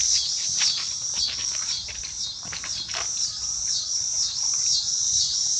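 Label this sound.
insect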